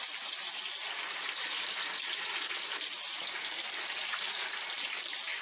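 Kitchen faucet running into a stainless steel sink, splashing over hands rubbed under the stream and then over a dishcloth being rinsed. The steady hiss of the water shifts a few times as hands and cloth break the stream.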